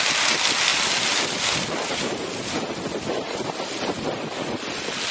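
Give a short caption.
Steady rushing hiss of a fire hose stream spraying from a high-rise nozzle.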